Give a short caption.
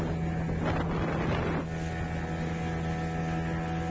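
Engine of a small open motorboat running steadily at speed, with water rushing past and wind on the microphone.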